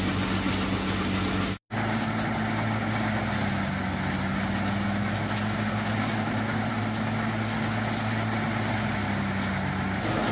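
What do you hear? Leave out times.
A brush cutter's small engine with its revs falling away.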